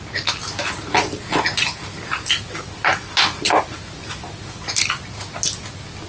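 A person chewing a mouthful of chicken and pasta salad: faint, irregular chewing with soft crunches, and a few sharper clicks about two and a half to three and a half seconds in.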